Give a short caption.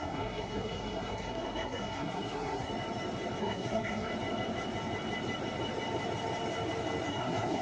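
GBRf Class 66 diesel locomotive's turbocharged two-stroke V12 engine working hard as it pulls away with a freight train, its pitch rising slowly as it gathers speed and growing louder as it passes close. A few brief high squeals cut through along the way.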